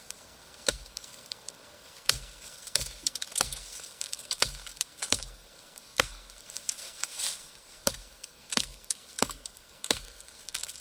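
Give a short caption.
Large Hemlock ARES survival knife chopping into a standing sapling trunk.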